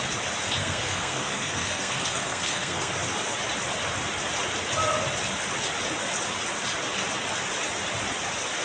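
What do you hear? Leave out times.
Steady rain falling: an even, unbroken hiss with a few sharper drop ticks now and then.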